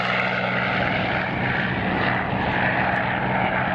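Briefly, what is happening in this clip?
P-51C Mustang's Packard Merlin V-12 engine at full power on climb-out.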